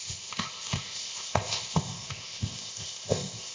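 Chopped onion sizzling in oil in a frying pan while a slotted spatula stirs it, scraping and tapping against the pan about every half second.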